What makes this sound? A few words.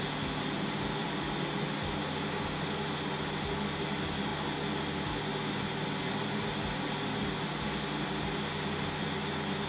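robot vacuum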